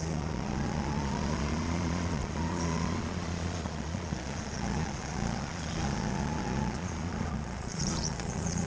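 Petrol go-kart engine running at racing speed, its note rising and falling as the kart accelerates and lifts through the corners, with a brief high hiss near the end.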